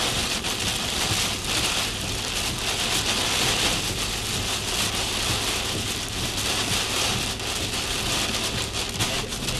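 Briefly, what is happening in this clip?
Heavy, blinding rain pounding steadily on a vehicle's windshield and roof, a dense patter of drops heard from inside the vehicle.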